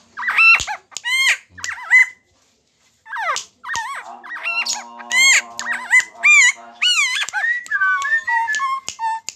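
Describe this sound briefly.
A hand-held helmeted friarbird (koak kaok) calling in loud, arched, rising-and-falling whistled notes, mixed with a man's coaxing whistles and sharp finger snaps.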